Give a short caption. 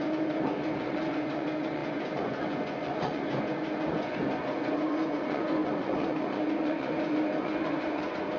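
Electric metre-gauge railcar of the Lauterbrunnen–Mürren mountain railway running, heard from the driver's cab.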